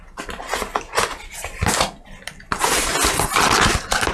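Scissors cutting through a cardboard record mailer: a few scattered snips and clicks, then, from a little under three seconds in, a louder continuous stretch of cardboard being cut and pulled away.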